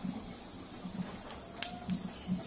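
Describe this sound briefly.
Whole cumin seeds frying in hot mustard oil in a kadai: a quiet sizzle with scattered sharp crackles and pops.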